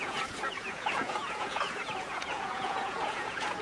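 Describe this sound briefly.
A large flock of native village chickens clucking continuously while they are being fed.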